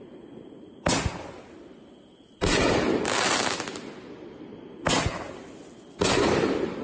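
Consumer fireworks cake firing its shots one after another: four sharp bangs in the air, each fading away over a second or so, the second one a longer double burst.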